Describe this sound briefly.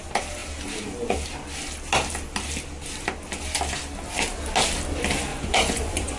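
A hand mixing paneer cubes with yogurt and spice powders in a bowl: soft wet squishing with scattered light clicks of the pieces and fingers against the bowl, a couple of them sharper, over a low steady hum.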